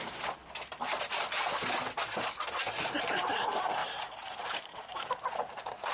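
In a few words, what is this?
chicken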